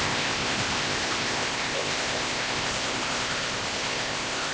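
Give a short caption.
Steady rush of falling and flowing water from a small waterfall and stream in a wooded gorge.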